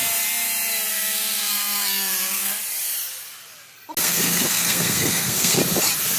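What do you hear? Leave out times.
Angle grinder with a sanding disc sanding weathered boat-wood planks, its motor whine wavering in pitch as the disc is pressed and moved over the wood.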